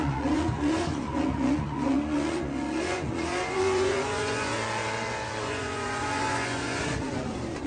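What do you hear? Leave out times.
Drift car engine held at high revs.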